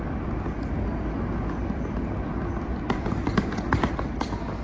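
Footsteps on a hard stone platform floor, a short run of sharp steps about three seconds in, over a steady low rumble.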